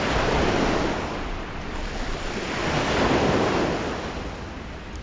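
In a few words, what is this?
waves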